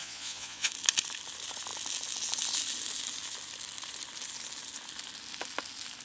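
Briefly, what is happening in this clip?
Eggs, sausage and laverbread sizzling in a frying pan over a small wood-burning stove.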